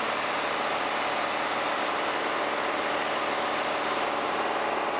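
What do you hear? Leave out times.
Cessna 210D's six-cylinder Continental IO-520 engine and propeller droning steadily at cruise power, mixed with airflow noise, heard inside the cabin.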